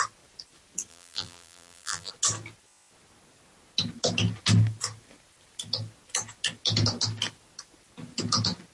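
Typing on a computer keyboard: faint, irregular keystroke clicks in short runs with pauses between them.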